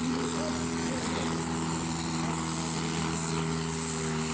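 Diesel engine of a Megasport-class pulling tractor running at a steady high pitch under full load as it pulls the weight sled.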